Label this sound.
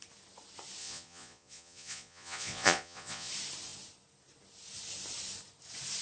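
binder pages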